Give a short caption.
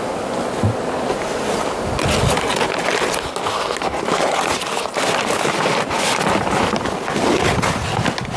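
Carniolan honey bees buzzing from the hive, under scrapes, knocks and rustles as the hive's roof is lifted off and a hive tool works at the insulation board beneath.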